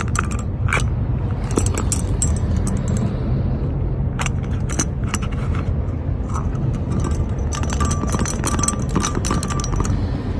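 Strips of metal hammer-tacker staples clinking and rattling against a magnetic fastener caddy as it is picked up and turned in the hand: scattered groups of sharp, light metallic clicks.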